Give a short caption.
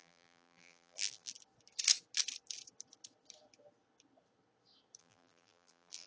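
Layers of a plastic 3x3 puzzle cube being turned by hand: sharp clicking turns in three quick runs, with quieter scattered clicks and short pauses between them.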